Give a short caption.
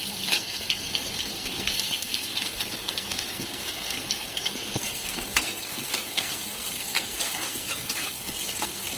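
Sliced onion sizzling steadily as it fries in hot mustard oil in a kadai.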